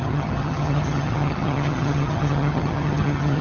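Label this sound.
dog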